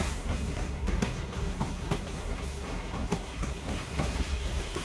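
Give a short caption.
A rail car in motion, heard from aboard: a steady low rumble with wheels clicking over rail joints.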